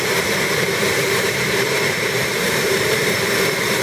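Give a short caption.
Cessna Citation CJ1's twin Williams FJ44 turbofan engines running at low ground power: a steady jet whine over a rushing noise, with no rise or fall in pitch.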